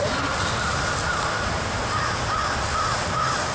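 A bird calling: a run of about seven short, evenly spaced calls at one steady pitch, over a steady low background noise.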